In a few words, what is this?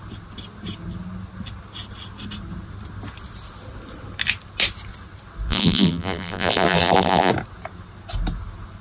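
marker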